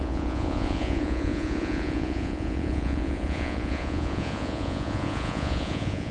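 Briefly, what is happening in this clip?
Street traffic.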